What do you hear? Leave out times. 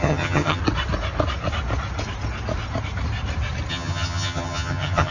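A dog panting close by.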